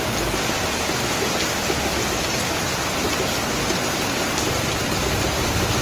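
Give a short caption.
Steady rain falling on a wet paved surface: an even hiss of drops.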